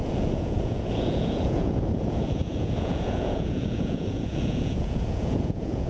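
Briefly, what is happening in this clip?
Wind buffeting the camera microphone during a parachute descent under an open canopy: a loud, steady rush of air noise.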